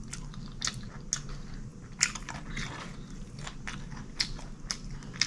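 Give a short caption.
Close-up chewing and biting of fried chicken, with crunches and wet mouth clicks at irregular moments, over a steady low hum.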